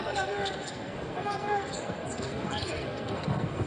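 Basketball being dribbled on a hardwood court amid a murmuring arena crowd, heard faintly with a few distant voices.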